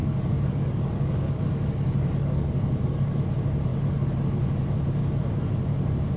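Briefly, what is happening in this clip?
Caterpillar C13 ACERT diesel engine of a 2009 NABI 40-foot transit bus, heard from inside the bus, running with a steady low drone that neither rises nor falls.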